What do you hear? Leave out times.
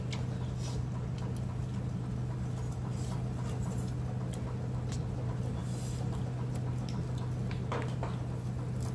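A steady low hum runs under scattered light clicks and rustles from people eating with their hands off a steel plate and banana leaves.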